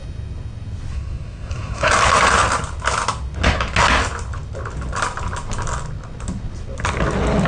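Marbles rolling and clattering down a wooden marble run, in several bursts of rapid clicks and rattles, with two sharp knocks near the middle.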